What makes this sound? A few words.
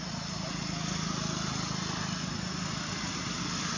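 engine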